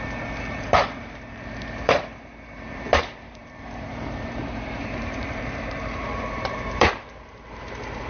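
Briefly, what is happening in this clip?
Four sharp bangs from gas canisters bursting in a burning lorry's load.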